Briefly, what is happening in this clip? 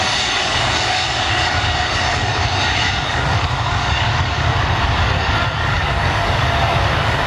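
Jet airliner engines.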